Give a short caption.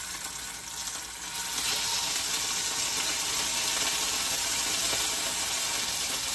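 Marinated oxtails searing in hot olive oil in a cast iron skillet: a steady frying sizzle with the grease popping, because liquid from the marinade is in the pan.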